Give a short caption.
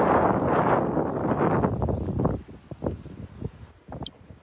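Strong wind buffeting a phone's microphone.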